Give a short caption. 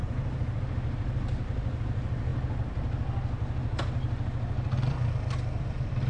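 Steady low drone of a vehicle engine idling, over street traffic noise.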